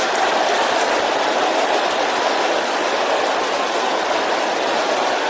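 A congregation praying aloud all at once, many voices merging into a steady, unbroken roar with no single voice standing out.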